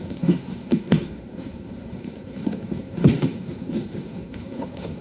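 Rustling of bougainvillea stems and leaves with a few short knocks as a coir-wrapped support pole is set in among them; the loudest knock comes a little over three seconds in.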